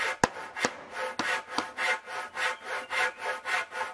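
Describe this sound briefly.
A few scattered wooden knocks.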